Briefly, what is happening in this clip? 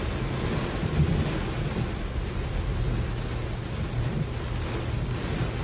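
Heavy rain pelting a car's roof and windshield, heard from inside the moving car, over a steady low rumble from the car on the road.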